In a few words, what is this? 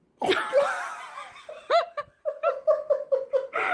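laughter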